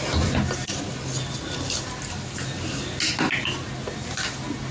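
Small sharp clicks and taps of a cosmetic tube and its wand applicator being handled and capped: a quick cluster near the start and another about three seconds in, over a faint steady hum.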